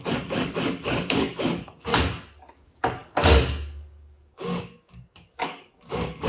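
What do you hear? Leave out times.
Handsaw cutting through wood in several bursts of quick back-and-forth strokes with short pauses between them. It is cutting a notch out of the door frame so it fits over the baseboard trim on the floor.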